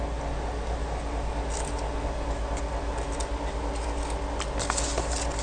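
A steady low hum from a fan or mains-powered bench equipment, with faint rustling and small clicks of hands handling parts on a workbench. The handling noise grows busier near the end.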